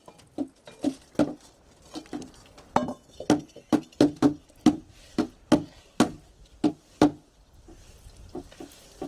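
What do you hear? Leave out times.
Metal woks and pots being scrubbed by hand.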